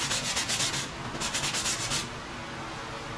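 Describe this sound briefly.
Hand sanding of cured body filler on a car's rocker panel: quick back-and-forth strokes of sandpaper in four spells, with short pauses between.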